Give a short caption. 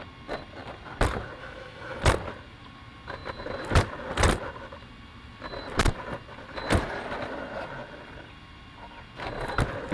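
RC car with loud, irregular knocks and clatter, about a dozen sharp hits spread unevenly.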